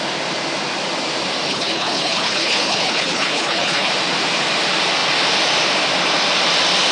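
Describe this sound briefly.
Twin jet engines of an Airbus A320 at taxi power as the airliner rolls past close by.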